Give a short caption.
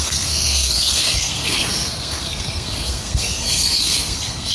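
Many small birds chirping together, a dense chorus of quick high chirps and downward-sweeping notes overlapping without a break.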